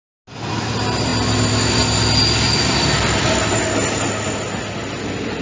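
Passenger train passing at speed behind a diesel locomotive: a steady, loud rushing noise with a thin high whine over it. It starts abruptly about half a second in.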